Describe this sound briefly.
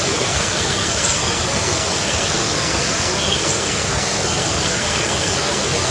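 Steady outdoor hiss with a few faint, short, high bird chirps scattered through it.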